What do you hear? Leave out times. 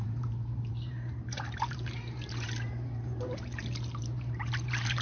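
Water sloshing, splashing and trickling in a plastic basin as hands scoop it over a baby monkey being bathed.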